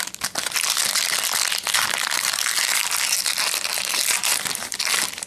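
Plastic wrapper of a trading card pack being pulled open by hand, a loud, continuous crinkling crackle lasting about five seconds.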